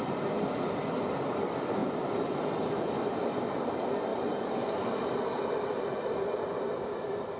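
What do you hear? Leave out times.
Venice Simplon-Orient-Express British Pullman coaches rolling past close by: a steady rumble and clatter of wheels on the track.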